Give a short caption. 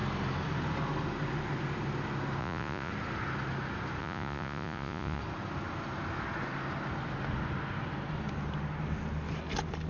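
A Chevrolet Cruze sedan's engine idling with a steady low hum.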